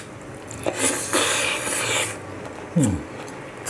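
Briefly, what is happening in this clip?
Close-up eating sounds: a person chewing and biting into rice, boiled pork and greens eaten by hand, with frequent wet mouth clicks and smacks.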